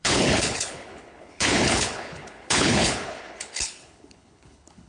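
Shotgun fired three times, a little over a second apart, each blast trailing off in a long echo. A shorter, sharper knock follows near the fourth second.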